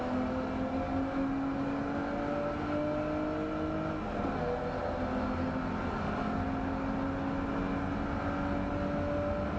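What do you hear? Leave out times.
1989 BMW E30 325i's 2.5-litre straight-six, heard from inside the stripped cabin, pulling hard on track. Its pitch climbs slowly for long stretches and falls sharply a few times, over a steady rumble of tyre and road noise.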